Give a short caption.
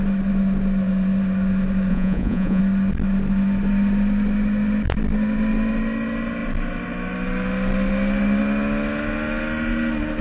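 A Mini's four-cylinder engine pulling hard on track, with wind rush over the car.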